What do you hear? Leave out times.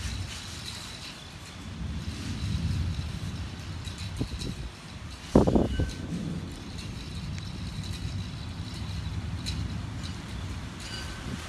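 Outdoor ambience at night.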